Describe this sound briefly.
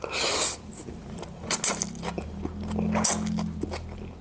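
Close-miked eating of chicken keema noodles: several loud slurps with wet chewing and small mouth clicks in between.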